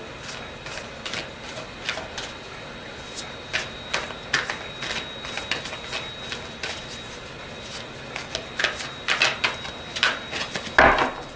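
A tarot deck being shuffled overhand: irregular soft slaps and flicks of cards falling from hand to hand, with one much louder knock near the end.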